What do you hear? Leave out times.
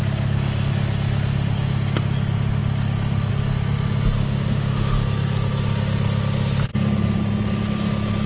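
Tractor diesel engine running steadily at constant speed, heard close up while it pulls a plastic mulch layer.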